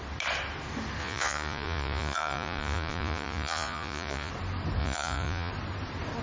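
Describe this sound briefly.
Badminton rackets hitting a shuttlecock back and forth in a rally.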